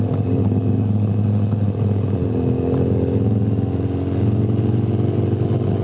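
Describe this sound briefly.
Motorcycle engine running close by, its revs rising and falling, with a steady low hum beneath.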